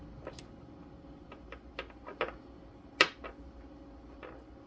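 Small petrified-wood pebbles clicking and knocking on a tabletop as they are handled and set down: a scattering of light taps, with one sharper knock about three seconds in.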